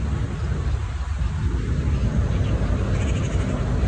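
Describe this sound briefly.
Outdoor ambience.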